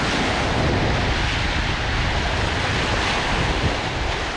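Wind buffeting the microphone over the steady rush of waves and white water along the hull of a sailboat running through wavy seas.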